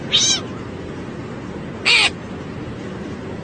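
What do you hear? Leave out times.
A cat and a small black crow-like bird calling at each other.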